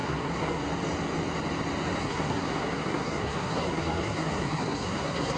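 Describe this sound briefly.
Caterpillar 6015B hydraulic mining excavator's diesel engine running steadily under load as it digs and loads rock into a dump truck.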